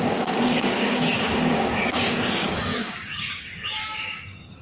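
Paper rustling and crinkling with several sharp clicks as a sheet of pink chart paper is lifted off a notebook page, dying away a little before 3 seconds in. Near the end a few short bird chirps are heard.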